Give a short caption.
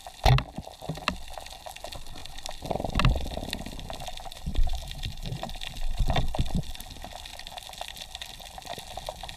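Water moving and gurgling around a diver underwater, coming in irregular swells, with a few sharp clicks.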